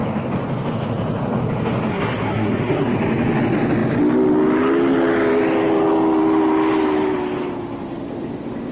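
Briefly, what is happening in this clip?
Union Pacific steam locomotive working a heavy freight upgrade.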